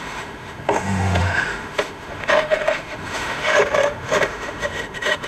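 Needle-nose pliers scraping and knocking against the old rear main seal of a Jeep Cherokee XJ engine as the seal is worked out from around the crankshaft, in a string of short, irregular scrapes with a sharp click about half a second in.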